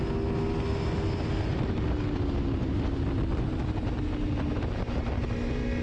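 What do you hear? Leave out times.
Gabro Stage 3-tuned Aprilia Tuono V4 engine revving through the gears on a ride.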